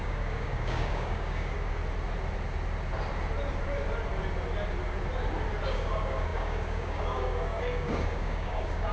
Ascolto il tuo cuore, città, I listen to your heart, city. Several chapters **SCROLL DOWN FOR ALL RECORDINGS** - Round one pm with the sun but not much dog in the time of COVID19 Soundscape
"Round one pm with the sun but not much dog in the time of COVID19" Soundscape
Chapter XXXIX of Ascolto il tuo cuore, città. I listen to your heart, city
Friday April 10th 2020. Fixed position on an internal terrace at San Salvario district Turin, Thirty one days after emergency disposition due to the epidemic of COVID19.
Start at 1:15 p.m. end at 2:15 p.m. duration of recording 1h 00’00”.